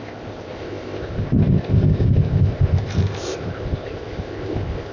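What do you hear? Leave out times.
Shallow stream water flowing steadily over stones.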